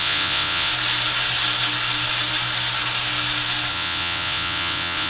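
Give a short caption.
Small electric blade coffee grinder switched on and running, its blade whirling a half load of uncooked white rice to scour coffee oil and grounds from the bowl: a loud, steady motor whir with a gritty hiss, starting abruptly.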